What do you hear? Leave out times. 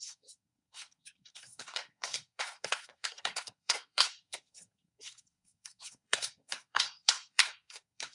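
A tarot deck being shuffled by hand.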